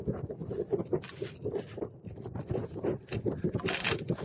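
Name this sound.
wind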